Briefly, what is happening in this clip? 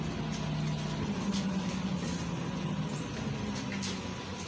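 Interior of a LiAZ 5292.67 city bus under way: its YaMZ-53624 engine running steadily over road rumble, with a faint steady high whine.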